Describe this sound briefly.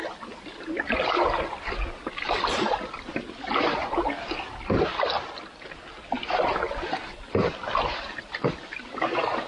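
Canoe paddle strokes in calm water.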